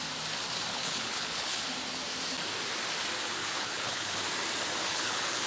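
Steady rush of floodwater running through a flooded street, carrying floating garbage toward storm drains clogged with trash.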